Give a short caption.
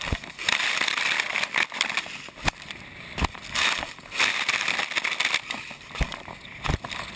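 Tow boat's engine hums low and steady with a slowly shifting pitch.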